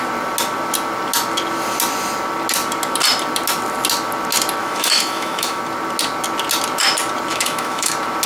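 Canon 300II microfilm scanner advancing the film as its dial is turned: irregular sharp clicks, two or three a second, a few of them louder, over a steady hum from the machine.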